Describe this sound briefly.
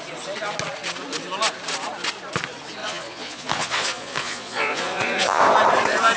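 A nohejbal ball being kicked and bouncing on a clay court during a rally.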